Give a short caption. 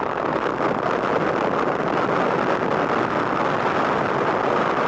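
A de Havilland Tiger Moth biplane's Gipsy Major engine running, mixed with air rushing past the open cockpit.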